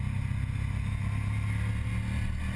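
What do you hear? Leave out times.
Sport motorcycle engine heard from the rider's seat while riding.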